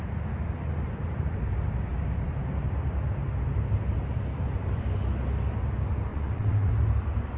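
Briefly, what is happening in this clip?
Low outdoor background rumble.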